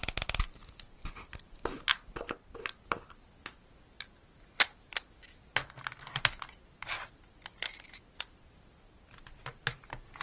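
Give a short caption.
Clear plastic compartment cases of nail rhinestones and metal nail parts being handled and set down: many sharp plastic clicks and taps, with a few louder rattles of the small pieces.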